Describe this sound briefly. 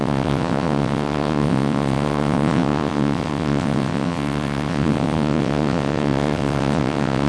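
Rain and traffic on a wet city street.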